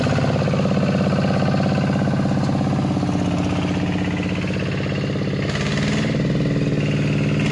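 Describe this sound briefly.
Single-cylinder diesel engine of a two-wheel walking tractor running under load while it hauls a trailer heavily loaded with sawn planks over a rough, muddy track.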